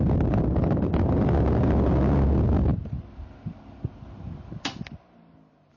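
Strong airflow from a 1960s Pifco Whirlwind desk fan buffeting the microphone, which cuts off suddenly about two and a half seconds in. After that the fan's running sound is much fainter and fades, with a single sharp click about four and a half seconds in.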